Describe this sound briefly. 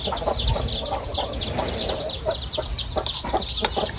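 Chickens.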